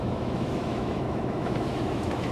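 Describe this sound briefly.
A truck's diesel engine running, heard from inside the cab as the truck rolls slowly and turns: a steady low hum under a noisy rush.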